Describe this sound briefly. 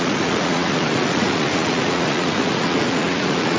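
A waterfall rushing in a steady, unbroken wash of falling water, with no pauses or changes.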